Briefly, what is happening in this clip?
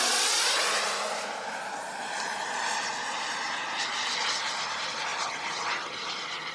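Turbine-powered radio-controlled model jet flying past.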